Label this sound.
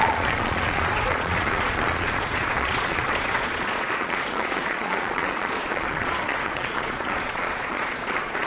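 applause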